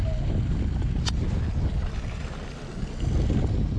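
Wind buffeting the microphone over a steady low rumble from the boat and sea, with a single sharp click about a second in.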